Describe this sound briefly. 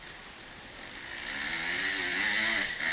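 Motocross bike engine under a steady rush of wind on the helmet microphone.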